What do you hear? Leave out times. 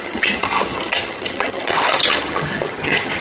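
Close-miked eating sounds.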